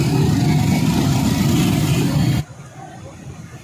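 Loud, steady motor-vehicle engine and traffic noise that cuts off abruptly about two and a half seconds in, leaving a much quieter outdoor background.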